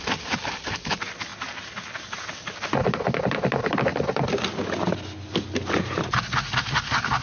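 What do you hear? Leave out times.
A run of car-cleaning sounds.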